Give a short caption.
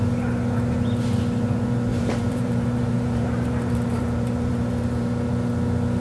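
1984 Kenmore microwave oven running with a steady electrical hum while it cooks a compact fluorescent bulb.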